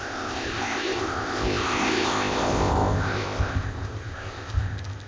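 Propeller aircraft engine droning as it flies past, growing louder to a peak about two and a half seconds in and then fading away.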